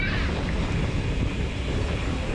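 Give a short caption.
Wind rushing over the microphone of a camera mounted on a moving mountain bike, with a steady low rumble of tyres rolling over grass and dirt. Voices call out a few times over it.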